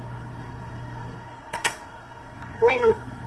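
Domestic cat meowing once, a short pitched call about two and a half seconds in. A sharp click comes a second earlier, over the low steady hum of the aquarium equipment.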